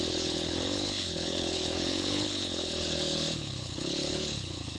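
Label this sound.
dirt bike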